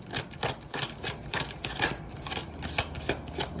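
Tarot cards being shuffled and handled on a wooden table: a run of light, irregular card snaps and clicks.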